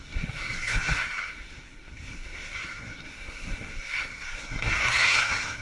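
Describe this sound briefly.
Skis scraping and carving through snow in a run of turns.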